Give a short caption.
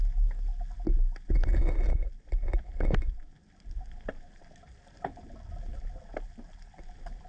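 Underwater sound picked up by a submerged camera.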